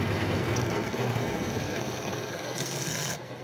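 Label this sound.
wood lathe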